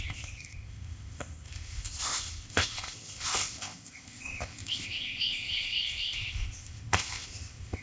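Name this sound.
bird song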